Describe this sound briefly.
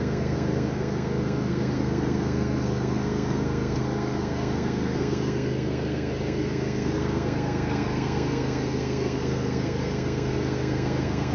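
John Deere D140 riding lawn tractor's engine running steadily while the tractor is driven across grass.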